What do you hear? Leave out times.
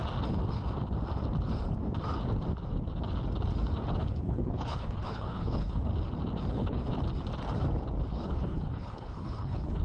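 Mountain bike ridden fast down a dirt forest trail: wind buffeting the camera microphone with a steady low rumble from the tyres, and frequent short clatters as the bike hits bumps.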